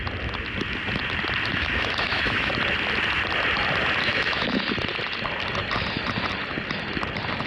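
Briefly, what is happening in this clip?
Fish frying in hot cooking oil: a steady sizzle dotted with many small pops and crackles.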